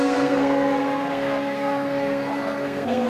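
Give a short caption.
1975 Formula 1 cars running at full speed on a soaked track, engines at high revs.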